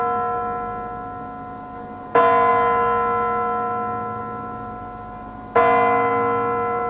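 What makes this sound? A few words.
clock bell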